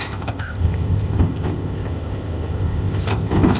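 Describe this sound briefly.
Kobelco crawler excavator's diesel engine running steadily under load as the machine climbs the steel ramps onto a low-bed trailer, with repeated metallic clanks and knocks from its steel tracks.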